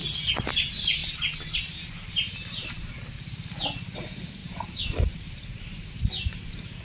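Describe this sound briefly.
Birds and insects chirping outdoors, in short trains of rapid chirps.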